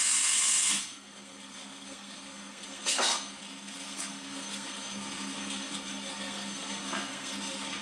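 Welding torch giving a hissing burst about a second long, followed a few seconds later by a brief metallic knock on the steel frame, over a steady low electrical hum.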